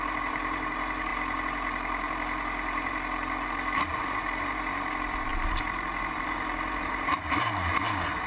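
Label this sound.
motorcycle engine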